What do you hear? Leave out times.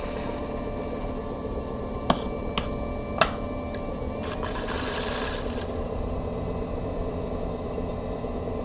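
Electric pottery wheel running steadily, a constant motor hum as the wheel head spins.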